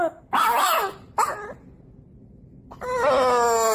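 French bulldog howling: a few short howls, a pause, then one long howl about three seconds in that falls in pitch as it fades.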